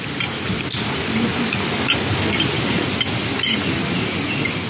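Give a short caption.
Cutlery clinking and tapping against plates and glassware while eating, with many sharp, irregular clinks throughout, over a steady low background noise.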